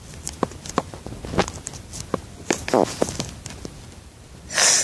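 Handling noise from a phone camera being set in place: scattered light taps and knocks, the loudest about three seconds in, then a short rustle near the end.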